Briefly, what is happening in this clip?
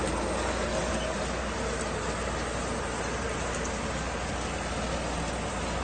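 2008 Oxbo BH100 bean harvester running in place, driven by its tractor: a steady mechanical drone with a low hum and clatter from its belts and turning pickup reel.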